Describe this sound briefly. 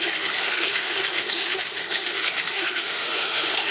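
Wire whisk beating eggs and oil by hand in a bowl: a fast, steady clatter of the tines against the bowl through the liquid.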